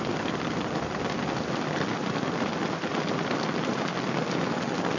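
Heavy downpour falling steadily: a dense, even hiss flecked with many sharp ticks of individual drops striking.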